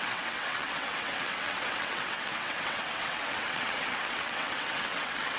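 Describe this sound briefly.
Snoqualmie Falls, a large waterfall in full flow, making a loud, steady rushing roar of plunging water.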